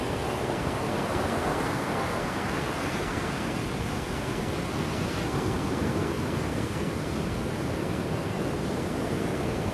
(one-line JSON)
{"title": "牡丹灣, 牡丹鄉, Pingtung County - In the bay", "date": "2018-04-02 12:38:00", "description": "bay, Sound of the waves, wind\nZoom H2n MS+XY", "latitude": "22.20", "longitude": "120.89", "altitude": "2", "timezone": "Asia/Taipei"}